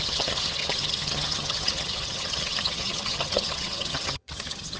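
Whole sprat fish deep-frying in hot oil, a steady sizzle with scattered small pops and crackles; the sound cuts out for an instant about four seconds in.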